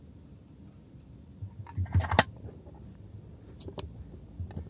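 Handling clatter of frog-catching gear: a quick burst of knocks and rattles about two seconds in, then a few lighter clicks.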